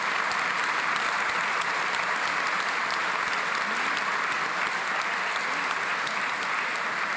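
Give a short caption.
A large audience applauding.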